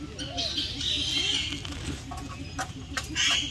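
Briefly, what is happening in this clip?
Several birds calling in an aviary: short chirps and bending calls, with some fowl-like clucking, over a fast, steady low pulsing in the background.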